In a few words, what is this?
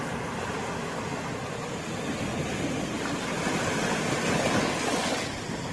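ocean waves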